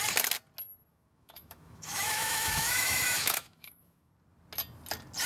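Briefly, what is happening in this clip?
Cordless impact driver running lug nuts onto a car wheel hub in a series of about a dozen bursts. A few are longer and rise in pitch as the motor speeds up while a nut spins down the stud; the rest are short hits as each nut is snugged against the wheel. Small metallic clicks come between the bursts.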